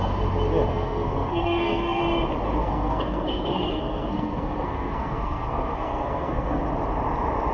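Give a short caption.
Road traffic heard from a moving bicycle: a steady rush of wind and passing cars.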